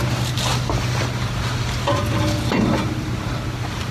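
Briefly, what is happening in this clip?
A few sharp knocks and taps as the wheel and tire are handled against the hub of a jacked-up Ford Expedition.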